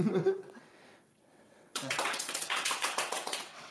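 A laugh, then halfway through a small group of people clapping their hands for under two seconds.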